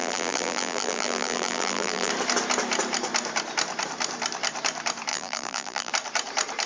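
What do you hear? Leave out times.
Homemade Stirling engine with an aluminium soft-drink-can displacer running.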